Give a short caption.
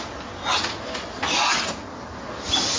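A martial artist moving through a sequence of strikes and stances: a handful of short rasping sounds of movement.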